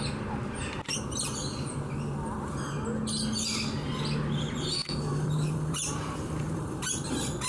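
Birds calling in short, sharp, high-pitched chirps and squawks, a few at a time at irregular intervals, over a low steady hum.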